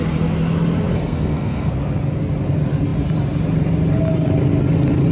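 Steady low rumble of a motor vehicle engine running, growing slightly louder toward the end, with a click just before the end.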